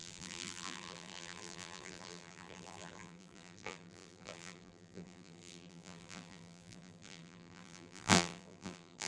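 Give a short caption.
Cooking juices pouring off a foil-wrapped pan of baby back ribs into a sink.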